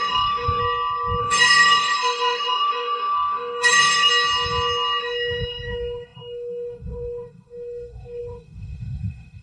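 A bell rung at the elevation of the host during the consecration of the Mass, the sign of the bread's consecration. It is already ringing and is struck twice more, about two seconds apart, and each stroke rings on and slowly dies away.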